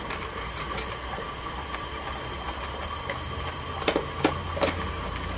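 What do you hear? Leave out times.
A dog nosing along the carpet right by the microphone.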